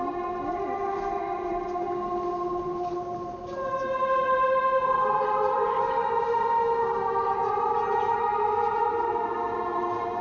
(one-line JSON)
{"date": "2011-05-27 18:45:00", "description": "Moscow Immaculate Conception Catholic Cathedral Novus Ordo part2", "latitude": "55.77", "longitude": "37.57", "altitude": "152", "timezone": "Europe/Moscow"}